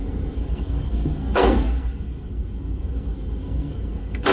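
Two gunshots at an indoor range, about three seconds apart, each with a short echo off the block walls, over a steady low rumble.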